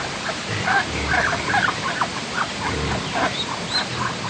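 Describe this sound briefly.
Muscovy ducks and their ducklings calling as they feed.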